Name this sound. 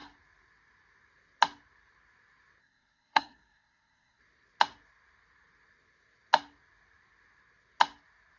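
metronome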